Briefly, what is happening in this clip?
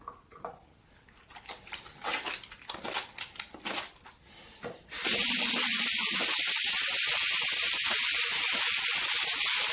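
Bathroom mixer tap running into a washbasin.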